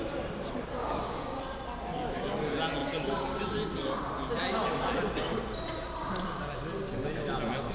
Shalu Station, Shalu District - In the station
From the station hall to the platform